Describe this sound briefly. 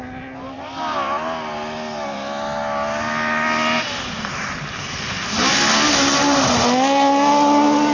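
Historic rally car at full throttle on a gravel stage, its engine revving up through the gears with a sharp drop in pitch at each change.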